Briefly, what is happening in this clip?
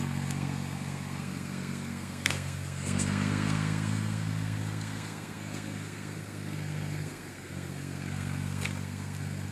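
An engine running at a low idle, its pitch stepping up or down a few times, with occasional sharp clicks.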